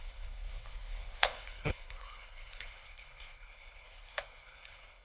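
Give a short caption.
A few faint, sharp clicks or pops spaced irregularly.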